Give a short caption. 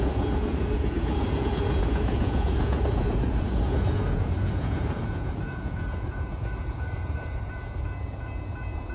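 Norfolk Southern manifest freight train of boxcars rolling past a grade crossing, a loud continuous rumble of wheels on rail.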